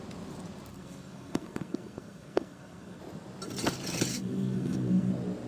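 Light handling noises as wires and tools are moved about: a few small clicks and a brief rustling scrape about three and a half seconds in.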